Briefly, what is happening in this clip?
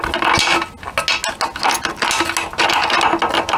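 A metal tool clinks and scrapes against the pinion gear and nut inside an OMC Cobra sterndrive lower unit gearcase, in a quick, irregular run of small metallic clicks.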